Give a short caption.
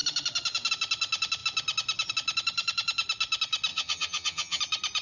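Oriental dollarbird (tengkek buto) calling: a harsh rattle of very fast pulses at a steady pitch that wavers slightly, kept up without a break.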